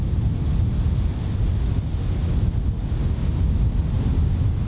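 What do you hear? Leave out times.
Wind buffeting the microphone.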